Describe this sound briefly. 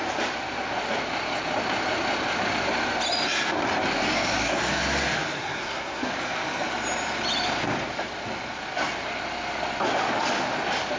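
Iveco Acco side-loader garbage truck at a bin pickup: the diesel engine revs up as the hydraulic arm lifts and empties the bin.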